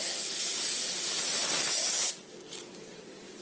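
Dental three-way air-water syringe blowing compressed air to dry a freshly rinsed, prepared tooth: a steady, loud hiss that cuts off suddenly about two seconds in.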